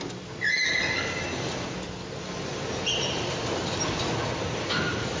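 Feed drive of an SBTs-480 Altai cant-making sawmill running, with a steady motor hum and the rumble of the feed mechanism. Short metallic squeals come about half a second in and again twice later.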